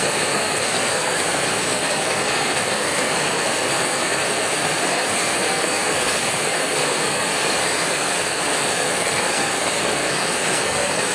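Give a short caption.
Heavy rain hammering on a corrugated tin roof: a dense, steady patter of drops on the metal sheeting.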